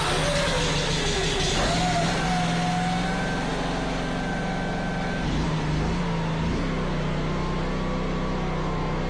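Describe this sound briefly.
Predator 670cc V-twin engine running steadily, driving a pressure washer pump.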